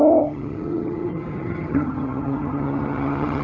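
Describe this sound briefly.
Porsche 991.2 GT3's 4.0-litre naturally aspirated flat-six at high revs.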